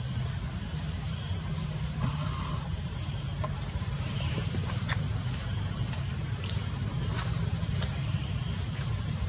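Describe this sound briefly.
Steady, high-pitched chorus of insects in the forest, two constant high tones that never break, over a low background rumble.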